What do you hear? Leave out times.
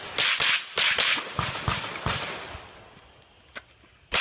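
Rapid semi-automatic fire from an AR-style carbine.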